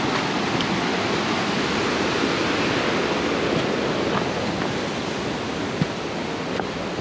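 Steady rushing roar of a waterfall, a little louder midway, with a few faint clicks.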